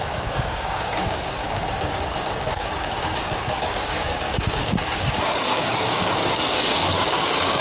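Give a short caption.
Bachmann OO gauge Class 411 four-car EMU model running along the track: a steady motor whir with many small clicks as the wheels pass over the rail joints.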